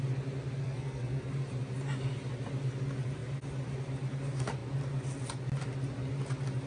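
Walk-in cooler's evaporator fans running with a loud, steady hum. Past the middle come a couple of light clicks from beer bottles and cartons being handled.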